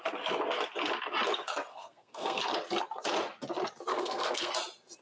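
Metal kitchen utensils clattering and rattling against one another in quick irregular knocks, with a brief lull about two seconds in.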